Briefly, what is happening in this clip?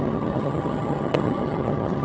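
Interior sound of a SEPTA Silverliner V electric multiple-unit railcar: a steady rumble with a constant high tone and a few sharp knocks.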